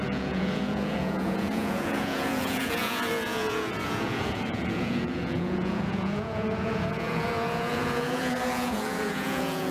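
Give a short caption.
Dirt-track stock cars racing around the oval, their engines rising in pitch down the straights and falling as they slow for the turns, again and again.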